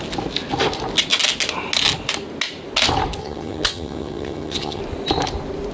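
Plastic bags crinkling and rustling, with irregular sharp clicks and crackles as glassware wrapped in them is handled.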